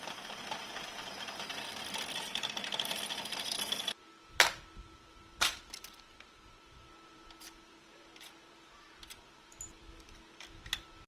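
Drill press boring a hole through a steel bar, a steady grinding whir that stops abruptly about four seconds in. Then the plastic case of a tap and die set clacks sharply twice as it is handled and opened, followed by lighter clicks of the tools and dies inside.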